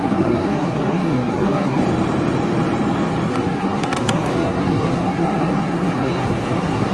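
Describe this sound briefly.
Steady low rumble of a large container ship's engine and machinery as it passes close by.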